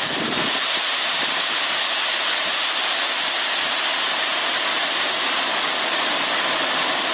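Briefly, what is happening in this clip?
Heavy downpour: rain pouring steadily onto a flooded yard, a dense, even hiss.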